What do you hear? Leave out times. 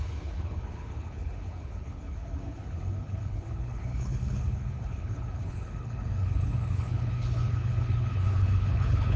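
Diesel locomotive horn sounding at a distance, with steady chord tones.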